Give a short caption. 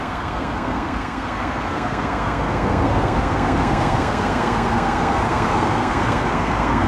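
Vehicle noise.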